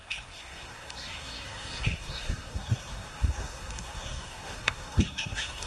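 Campo flicker giving short, scattered calls, with low rumbling thumps throughout and a sharp knock about five seconds in.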